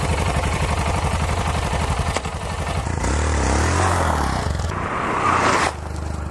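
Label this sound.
motorcycle engine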